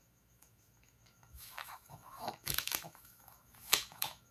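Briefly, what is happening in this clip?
A Shih Tzu–Pekingese cross dog crunching and chewing small hard biscuits in scattered bursts, with the plastic sheet on the table crinkling.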